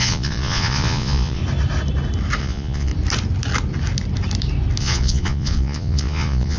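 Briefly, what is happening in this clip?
Parcel packaging being cut and torn open: scissors snipping through a plastic mailer bag, with the plastic tearing and crinkling and a cardboard box being unfolded.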